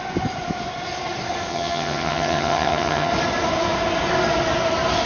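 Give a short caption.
A Southern multiple-unit passenger train passing through the station at speed, its wheels knocking over the rail joints.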